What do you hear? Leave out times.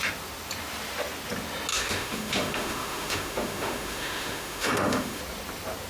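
Scattered clicks and plastic rattles as a boiler's circuit board and its plastic wire connectors are handled and the connectors unplugged.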